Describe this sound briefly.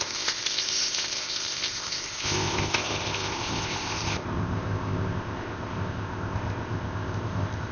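Corn dogs frying in hot oil: a steady sizzle with faint crackles.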